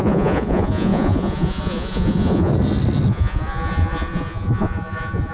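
Strong wind buffeting the microphone, easing about halfway through to let the steady buzz of a model plane's SC 91 glow engine come through as it flies overhead.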